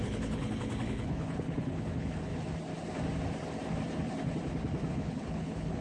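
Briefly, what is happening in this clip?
Helicopter in flight, heard from inside its cabin: a steady, loud mix of rotor and turbine noise with a few low steady tones.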